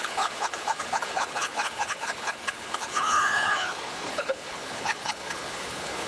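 Churning water of a river rapids raft ride rushing past, with riders laughing in quick bursts. About three seconds in, one rider gives a short high-pitched cry, and after it the water rush carries on alone.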